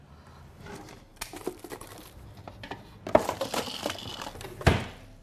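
Rummaging through a wooden drawer: objects rustling and clattering, with two sharp knocks, the louder near the end.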